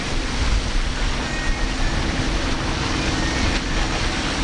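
Strong wind buffeting the microphone over the hiss of surf and chop, with the drone of a center-console boat's outboard motor running at speed through the waves.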